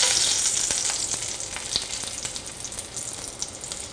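Cornmeal-crusted fish pieces sizzling in hot oil in a cast-iron skillet, with scattered small crackles; the sizzle grows gradually fainter.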